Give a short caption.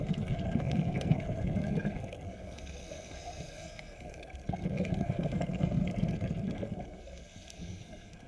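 Scuba diver breathing through a regulator underwater.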